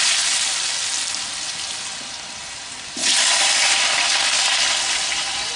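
Potato pieces frying in hot oil in an iron karahi, sizzling loudly and then settling. A second fresh burst of sizzling comes about two and a half seconds in, as more pieces hit the oil.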